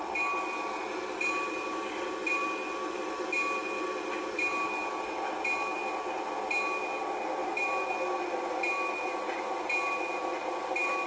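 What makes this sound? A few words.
train bell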